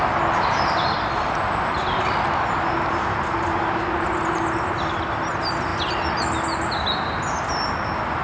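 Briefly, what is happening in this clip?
Small birds chirping with short high calls scattered throughout, over a steady wash of background noise.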